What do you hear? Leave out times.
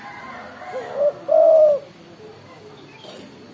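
Spotted dove cooing.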